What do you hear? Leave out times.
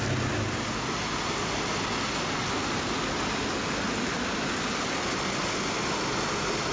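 Steady heavy rain hissing.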